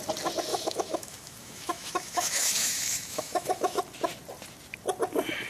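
Mottled Brahma chickens clucking in several quick runs of short notes. A brief burst of hiss-like noise comes about two and a half seconds in.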